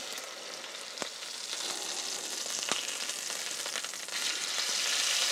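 Chicken thigh frying skin-side down in oil in a steel pan at medium-high heat: a steady sizzle with two faint clicks, growing louder about four and a half seconds in.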